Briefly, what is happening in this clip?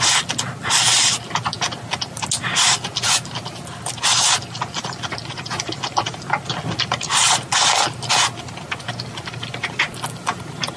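A person slurping soft, wet ramyeon noodles from a bowl, in a series of short slurps at irregular intervals, with chewing in between.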